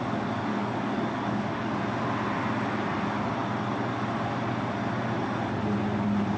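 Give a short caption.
Steady low hum and rushing noise of kitchen machinery such as fans.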